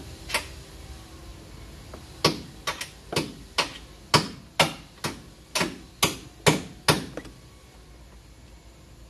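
Hammer blows on the steel front suspension of a Hyundai Elantra while a lower control arm is being fitted: two light knocks, then about a dozen sharp metal strikes, roughly two a second for five seconds, each ringing briefly.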